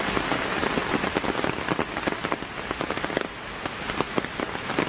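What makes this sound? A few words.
rain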